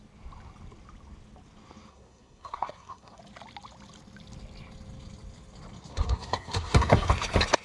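An arrowed fish splashing at the water's surface as it is hauled in on a bowfishing line, about two and a half seconds in. Then, near the end, more than a second of loud thrashing, slapping and splashing as it flops in a boat's water-filled fish hold.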